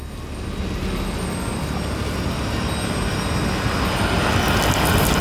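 A deep, low rumble that swells steadily louder.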